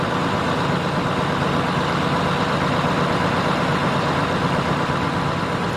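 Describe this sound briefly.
A heavy engine idling steadily, plausibly the crane lifting the recovered car out of the river, with a faint steady hum over it.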